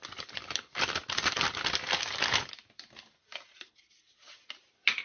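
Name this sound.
plastic bag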